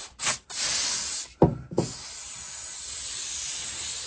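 Aerosol spray can spraying along a hedge cutter blade: a short burst, a longer spray, a brief thump about one and a half seconds in, then a long steady spray that cuts off abruptly near the end.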